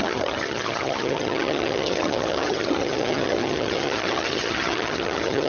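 Water splashing and churning steadily as a herd of African elephants wades hurriedly out of a waterhole.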